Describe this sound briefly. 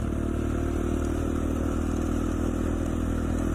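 Dirt bike engine running under load, its revs dropping and climbing again over and over as the throttle is eased and opened.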